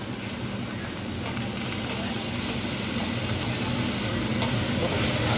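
Food sizzling on a hot teppanyaki steel griddle, a steady hiss that grows gradually louder, with a few light metal clicks of the chef's knife and spatula on the steel.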